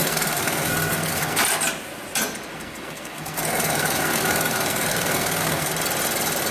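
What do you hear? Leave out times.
Hightex MLK300-6040 automatic programmable pattern sewing machine stitching a shoe upper clamped in its template. A few clicks and knocks come first as the template is loaded.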